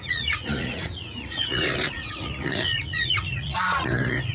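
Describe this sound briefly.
A flock of chickens clucking, with several louder squawks or calls scattered through, over steady high-pitched chirping.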